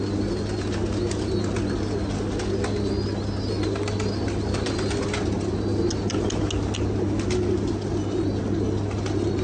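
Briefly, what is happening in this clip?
Domestic pigeons cooing softly over a steady low hum.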